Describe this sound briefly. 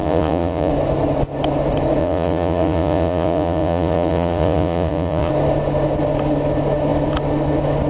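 Kawasaki ZZR600's inline-four engine running steadily at high revs at top speed, with wind rushing over the microphone.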